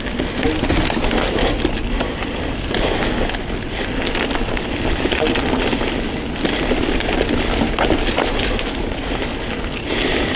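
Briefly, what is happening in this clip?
Mountain bike rolling downhill on a dry, stony dirt singletrack: tyres crunching over gravel and dry leaves, with scattered sharp clicks and knocks.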